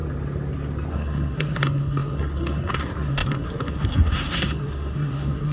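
Scattered soft rustles and crinkles of shredded mozzarella and aluminium foil being handled as cheese is piled onto foil-wrapped baked potatoes. The most distinct crinkles come about halfway through and near the end, over a steady low hum.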